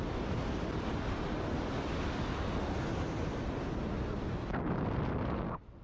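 Airflow rushing over the camera microphone of a paraglider in flight, a loud, steady wind noise. It drops off abruptly about five and a half seconds in, then starts to build again.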